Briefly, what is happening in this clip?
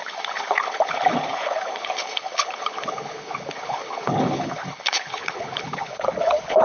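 Underwater water sound picked up by a camera just below the sea surface: muffled sloshing and gurgling with scattered low knocks.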